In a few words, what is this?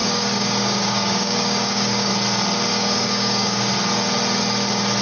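belt grinder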